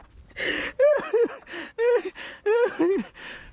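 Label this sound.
human voice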